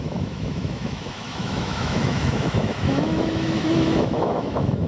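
Wind buffeting the microphone in a steady rush of noise, with a short held tone a little past three seconds in.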